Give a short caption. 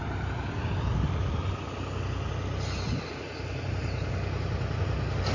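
Fiat 480 tractor's three-cylinder diesel engine running steadily under load while it drives a front-mounted reaper through standing wheat.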